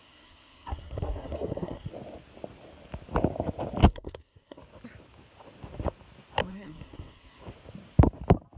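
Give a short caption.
A smartphone being picked up and moved by hand while it records: rubbing and scraping on its microphone, broken by sharp knocks and clicks.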